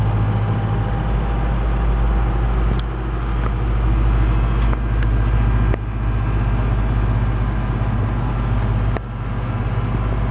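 Steady drone and rush of machinery noise on a jet airliner's flight deck, with a strong low hum and a few sharp clicks, the clearest about nine seconds in.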